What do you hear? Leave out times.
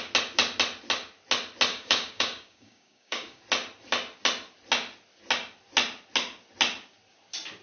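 Kitchen knife chopping carrot on a wooden cutting board.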